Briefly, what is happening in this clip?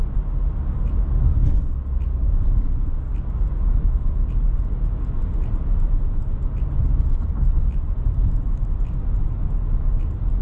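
Steady low rumble of a car driving, heard from inside the cabin: engine and tyre noise on the road.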